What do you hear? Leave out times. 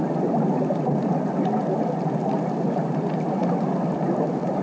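Underwater ambience as picked up by the camera.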